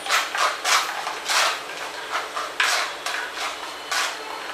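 Metal spoon scraping and pressing wet ground safflower seed pulp against a stainless steel mesh strainer, in a quick, uneven series of short scrapes, pressing the safflower milk through.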